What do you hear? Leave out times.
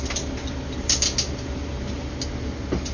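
Small clicks and light taps of metal tweezers working on a Pioneer car stereo's display module and its metal frame, in irregular clusters, over a low steady hum.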